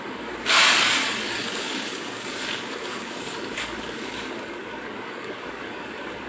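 Dry grain poured from a cloth bag into a plastic tub: a sudden rushing hiss about half a second in, loudest at the start and thinning to a light trickle over the next few seconds.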